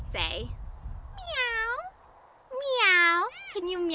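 Cat meowing twice, two drawn-out meows about a second apart, each dipping and then rising in pitch.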